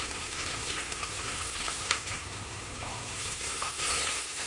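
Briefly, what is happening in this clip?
Sliced onions sizzling as they fry in hot oil in an open pressure cooker, browning as a gravy base. A wooden spatula stirs them, with a few sharp scrapes against the pot.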